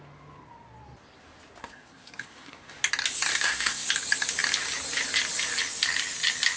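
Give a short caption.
A hand rubbing briskly over a sheet of paper pressed flat onto a spray-painted board: a dry, scratchy rubbing made of many quick strokes. It comes in two stretches with a sudden break between them.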